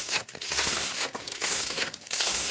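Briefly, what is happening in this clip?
Slime being squeezed and kneaded by hand, making repeated crackling, crinkly pops in bursts.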